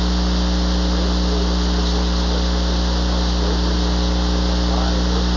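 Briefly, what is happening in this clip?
Steady electrical mains hum with a stack of higher overtones, over a faint hiss.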